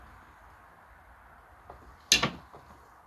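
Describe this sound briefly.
Scattered clicks and knocks of a socket wrench and extension being fitted and worked among engine-bay parts.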